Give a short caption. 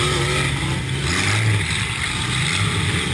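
Demolition derby car's engine revving up and falling off over and over, heard from inside the car, with occasional sharp bangs.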